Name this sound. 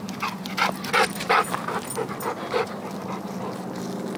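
dog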